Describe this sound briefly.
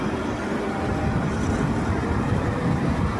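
Wheel loader engine running steadily.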